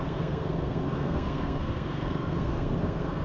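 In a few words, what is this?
motorcycle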